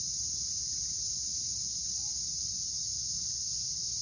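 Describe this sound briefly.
A steady, high-pitched drone from a loud chorus of insects, unbroken throughout.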